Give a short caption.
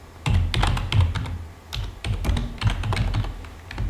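Typing on a computer keyboard: several bursts of rapid keystrokes with short pauses between them.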